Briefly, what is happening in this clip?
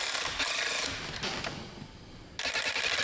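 Powered torque wrench tightening a fastener to a set torque.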